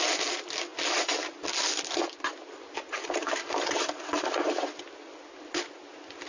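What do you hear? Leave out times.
A cardboard LEGO box being opened and its plastic bags of bricks crinkling and rattling as they are handled, with many small sharp clicks.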